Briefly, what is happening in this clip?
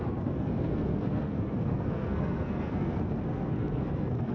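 Wind rushing over the camera's microphone during a paraglider flight: a loud, steady, low rumbling rush with no breaks.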